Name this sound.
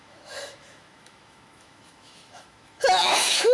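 sneeze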